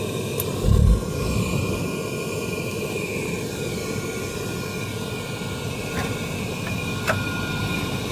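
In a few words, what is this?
boiler burner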